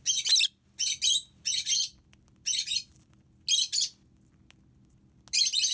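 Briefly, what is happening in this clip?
Rosy-faced lovebird chirping in rapid strings of sharp, high chirps.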